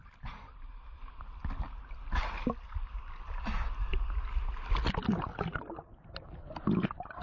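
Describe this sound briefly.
Underwater sound through a diving camera's housing: a steady gurgling, sloshing wash of water as the diver moves.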